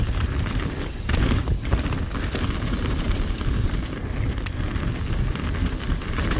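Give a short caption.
Mountain bike descending fast over dirt and gravel singletrack: tyres rumbling and crackling over the ground, with frequent knocks and rattles from the bike and steady wind noise on the chest-mounted camera's microphone.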